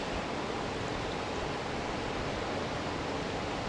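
Steady rushing of river rapids, with a low wind rumble on the microphone.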